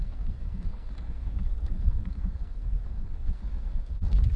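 Wind rumbling unevenly on the microphone of a pedal-drive kayak under way, with faint scattered ticks of water; the rumble grows stronger near the end.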